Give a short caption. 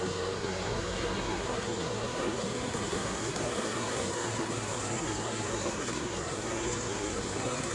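Engine and propeller of a 1977 Grumman Cheetah, a four-cylinder Lycoming, droning steadily as heard inside the cabin on final approach.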